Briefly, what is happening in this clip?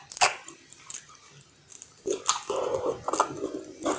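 Close-up chewing and crunching of seafood-boil food.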